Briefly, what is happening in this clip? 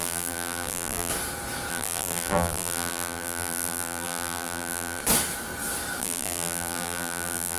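Gloved punches landing on a hanging heavy punching bag.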